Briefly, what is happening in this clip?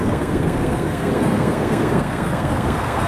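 Outdoor street ambience: steady traffic noise with wind buffeting the microphone.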